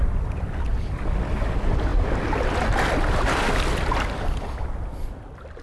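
Wind buffeting the microphone over open sea water, with a louder rushing stretch around three seconds in; the sound fades and cuts off to silence shortly before the end.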